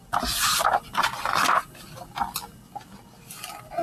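Pages of a picture book being turned and handled close to the microphone: a paper rustle and scrape lasting about a second and a half, then a few light taps.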